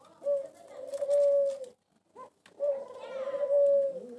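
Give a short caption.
Dove cooing over and over.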